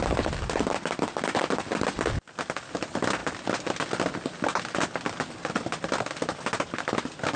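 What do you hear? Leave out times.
Rain pattering on a tent's fabric, heard from inside the tent: a dense patter of drop hits.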